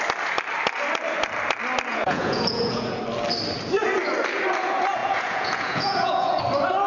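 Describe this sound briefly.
A basketball dribbled on a hardwood gym floor, with players' voices and shouts echoing in a large hall.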